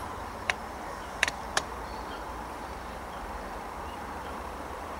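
Steady low rumble with faint background hiss, broken by four sharp clicks between about half a second and two seconds in, two of them close together.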